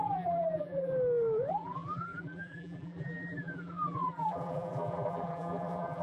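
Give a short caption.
Emergency-vehicle siren wailing.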